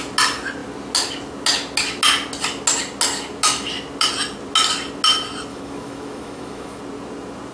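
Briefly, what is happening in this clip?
A utensil clinking and scraping against bowls as sour cream is knocked out of a small bowl into a stainless steel mixing bowl of potatoes.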